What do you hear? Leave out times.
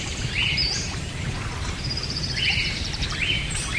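A flock of pet parrots chattering, with many short chirps, whistles and calls overlapping one after another, over a steady low background rumble.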